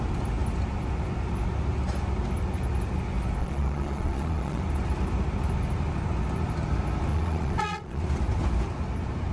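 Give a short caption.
Intercity bus heard from inside the cab: a steady low engine and road rumble.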